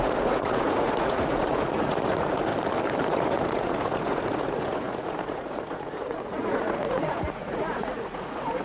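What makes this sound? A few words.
rain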